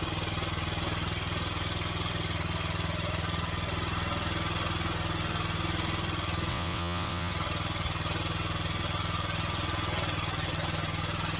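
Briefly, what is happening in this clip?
Norwood Frontier OS23 bandsaw mill's engine running steadily.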